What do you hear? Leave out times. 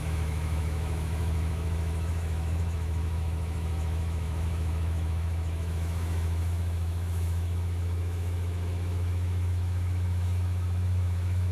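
Mack DM water truck's diesel engine running steadily under way, heard from inside the cab as a deep drone.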